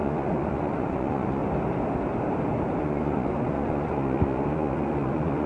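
Steady machine noise, with a sharp knock about four seconds in and a smaller one near the end.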